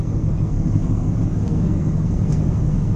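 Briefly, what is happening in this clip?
Steady low drone of a vehicle's engine and tyres while driving at highway speed, heard from inside the cab.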